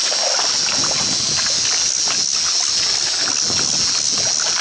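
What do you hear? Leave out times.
Pond water sloshing and splashing in irregular bursts as algae is shovelled and hauled out by hand. Underneath is a steady, high-pitched chorus of insects.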